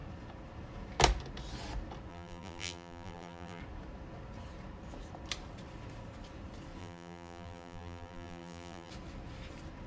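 Paper trimmer cutting a strip of patterned paper, with the paper being handled: one sharp click about half a second in, the loudest sound, then a few lighter clicks and taps.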